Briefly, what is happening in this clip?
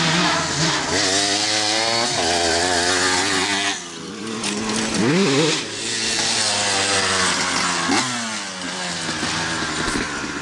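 Motocross dirt bike engine revving and easing off again and again as it is ridden.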